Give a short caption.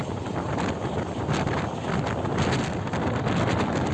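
Wind buffeting the microphone at the open window of a moving passenger train, over the train's steady running noise.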